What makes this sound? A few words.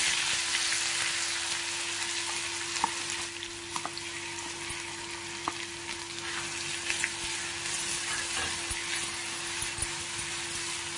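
frying food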